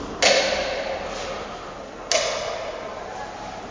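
Two sharp knocks, about two seconds apart, each leaving a ringing echo that dies away in the stone church interior.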